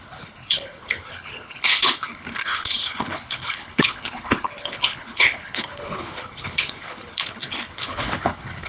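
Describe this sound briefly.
Close mouth sounds of eating fufu with okro and ogbono soup by hand.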